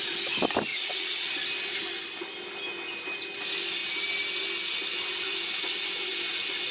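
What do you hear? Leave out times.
Handheld electric rotary tool with a fine carving bit running at high speed, grinding into wood: a steady high whine over a low hum.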